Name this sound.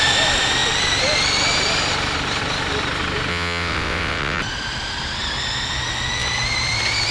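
electric motor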